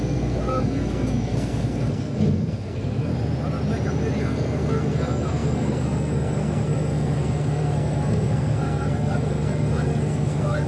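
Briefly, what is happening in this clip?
Truck's diesel engine running steadily under way, heard from inside the cab as a low, even drone.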